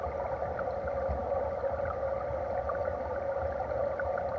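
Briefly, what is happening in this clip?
Mountain stream water flowing past a submerged underwater camera: a steady, muffled rushing with fine crackling and a low rumble underneath.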